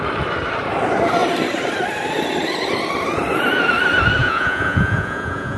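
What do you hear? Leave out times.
Traxxas Slash RC truck's electric motor whining as it drives, its pitch climbing and falling as the truck speeds up and slows, over a rough rushing noise.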